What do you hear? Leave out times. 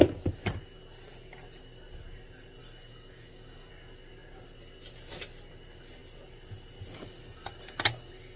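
Scattered knocks and clicks over a steady electrical hum.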